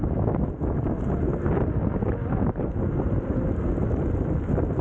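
Loud, gusty wind buffeting the microphone of a camera mounted low on a moving electric unicycle.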